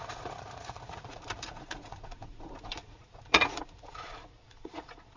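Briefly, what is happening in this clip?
Hand tools and metal car parts clinking and knocking now and then.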